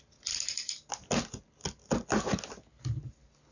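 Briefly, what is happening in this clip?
Packing tape on a cardboard shipping box being slit and torn, in a series of sharp clicks, scrapes and a short ripping burst.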